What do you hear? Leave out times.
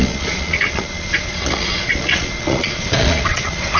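Close-up chewing and biting of pizza with a crispy crust: small crunchy clicks and wet mouth sounds.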